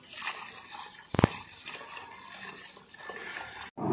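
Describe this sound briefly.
Liquid trickling faintly through a plastic strainer into a sprayer tank.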